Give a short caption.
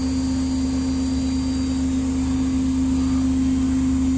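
Privileg Dynamic 7660 front-loading washing machine on its spin cycle: the drum spins at a steady speed, its motor giving a steady whine over a low hum.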